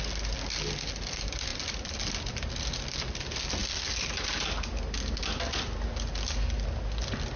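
Peeled willow rods rustling and clicking against one another as they are picked out of a bundle by hand, in a steady run of small irregular ticks and scrapes.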